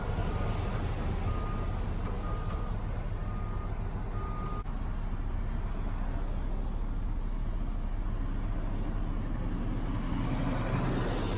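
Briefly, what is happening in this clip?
Road traffic, a dump truck and cars, passing steadily with engine and tyre noise.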